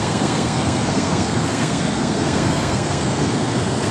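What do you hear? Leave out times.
Water rushing out of a dam spillway, a loud, steady roar of churning tailwater that doesn't change.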